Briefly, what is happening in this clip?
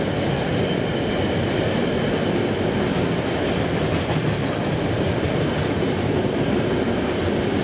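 Freight train's container wagons passing close at speed: a steady rumble with the clickety-clack of wheels over the rail joints, and a thin high whine above it.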